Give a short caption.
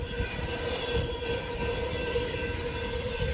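Intermodal train cars carrying highway trailers rolling past at a grade crossing: a steady low rumble of wheels with scattered clicks over the rail joints. The crossing signal's bell rings over it as a steady tone.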